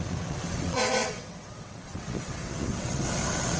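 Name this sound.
air horn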